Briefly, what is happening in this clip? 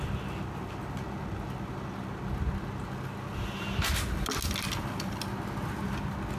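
Scattered clicks and taps from a fishing rod and metal calipers being handled on a tile floor while the rod tip is measured.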